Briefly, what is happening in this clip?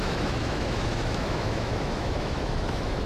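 Ocean surf washing over rocks: a steady rush of breaking waves, with some wind.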